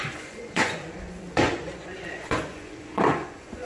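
Plastic mode button of an LED headlamp being pressed repeatedly, giving five sharp clicks a little under a second apart as it steps through its light modes.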